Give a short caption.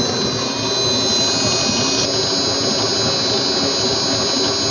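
A few knocks and clatters.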